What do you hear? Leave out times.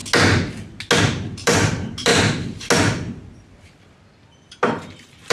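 Rhythmic hammering.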